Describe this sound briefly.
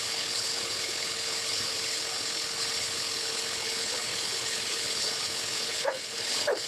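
Pet blow dryer blowing steadily with a steady hum.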